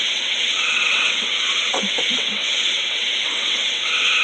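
Night chorus of insects and frogs: a steady high-pitched trilling drone, with a call that comes back every few seconds.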